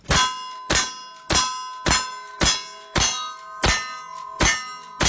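Ten rifle shots from a lever-action rifle, fired in a quick steady string just under two a second with a slightly longer pause before the last three, each answered by the ring of a steel target being hit. The ringing carries on between shots.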